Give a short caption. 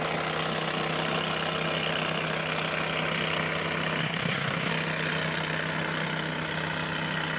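An engine running steadily at one even pitch, cutting in abruptly.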